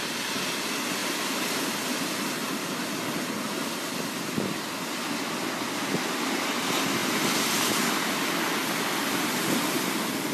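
Ocean surf on a beach: a steady rush of breaking and washing waves, with a brighter swell of hiss about seven and a half seconds in, starting to fade near the end.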